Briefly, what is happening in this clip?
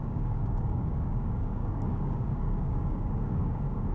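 In-cabin sound of a Mercedes-Benz E320 CDI estate cruising steadily at highway speed: a steady low drone of its 3.0-litre V6 diesel, tyres on the road and wind, with no gear changes or acceleration.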